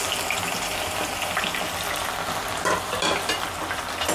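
Freshly added sliced onions frying in hot oil in a nonstick pan: a steady sizzling hiss. A few sharp clicks come about three seconds in and again near the end.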